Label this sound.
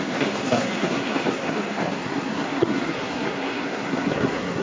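steam train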